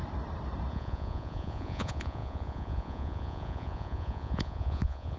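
CSX freight train rolling past: a steady low rumble of wheels on rails, with a few sharp knocks, the loudest about five seconds in.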